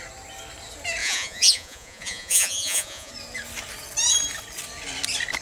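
Rainbow lorikeets calling: a string of short, shrill screeches and chattering notes, one every second or so.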